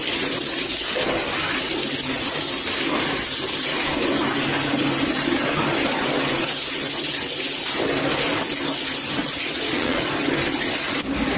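Tap water running and splashing into a plastic tub as henna is rinsed out of long hair, a steady rushing noise with a low hum underneath.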